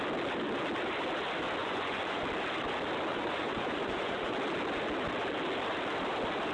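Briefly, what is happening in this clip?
Motorcycle riding along at a steady pace, its engine and road noise buried under heavy wind buffeting on the microphone, with no change in speed.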